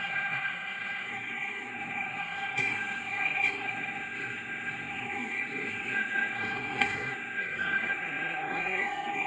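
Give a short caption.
Steady electrical hum and high whine from running factory machinery, holding one pitch throughout, with a few faint clicks.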